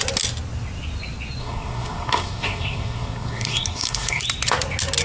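Light clicks and rattles of tent pole sections being handled, a few at the start and a cluster near the end. Birds chirp faintly in the background.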